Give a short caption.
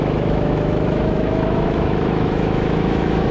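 Go-kart motor running at a steady, slowly rising speed, heard from the driver's seat.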